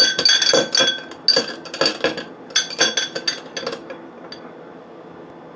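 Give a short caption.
Stainless steel straws ruffled in a drinking glass, clinking against the glass and each other with a bright metallic ring, the sound that marks them as metal rather than plastic.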